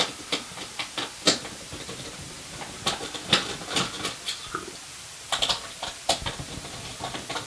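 Irregular clicks and light taps of small screws being undone with a screwdriver and handled inside a metal PC case.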